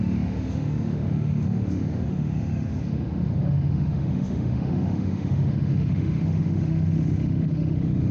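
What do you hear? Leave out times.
An engine running steadily with a low, even drone.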